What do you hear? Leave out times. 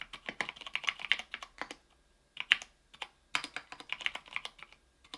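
Typing on a mechanical keyboard with lubed Cherry MX Brown tactile switches (45 g) in an aluminium plate, with OSA keycaps.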